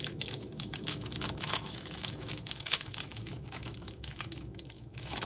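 Foil wrapper of a Pokémon trading-card booster pack crinkling and tearing as it is worked open by hand, a dense run of sharp crackles and rips.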